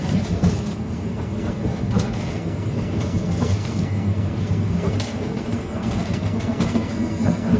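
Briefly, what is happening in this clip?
Ganz-Mavag electric multiple unit running on the rails, heard from inside its rear cab: a steady low hum with the wheels clicking over rail joints, growing louder as the run goes on.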